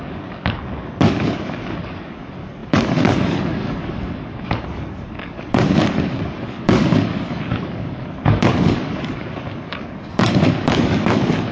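Aerial firework shells bursting: about a dozen sharp booms, spaced irregularly a second or two apart, each trailing off in a rolling echo, with a tight cluster of three near the end.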